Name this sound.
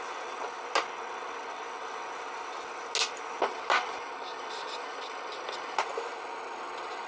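hand saw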